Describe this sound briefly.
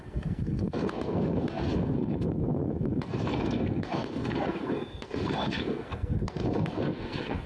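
Small-arms gunfire on a live-fire range: a dense, continuous crackle of many shots from several weapons, with louder single shots standing out at irregular intervals.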